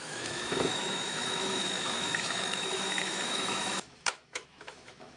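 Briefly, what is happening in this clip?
Electric hand mixer beating thin pancake batter in a steel pot.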